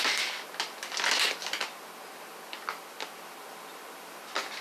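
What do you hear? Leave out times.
Plastic potato-chip bag crinkling as it is handled and turned over. The crinkling comes in bursts.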